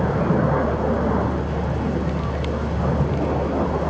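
Distant steady rumble of an F/A-18F Super Hornet flying in formation with an FG-1D Corsair.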